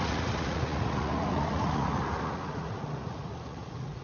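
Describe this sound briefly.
Road traffic going by.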